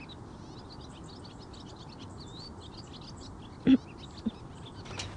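Small birds chirping and twittering steadily in the background. A short, sharp sound comes about three and a half seconds in, and a few quick clicks come near the end.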